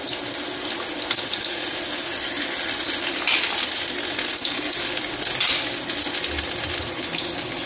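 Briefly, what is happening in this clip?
Besan (gram-flour) pakoras deep-frying in medium-hot oil: a steady sizzle with scattered crackles and a few light knocks.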